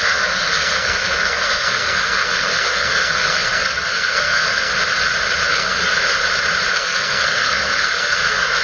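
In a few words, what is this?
rushing water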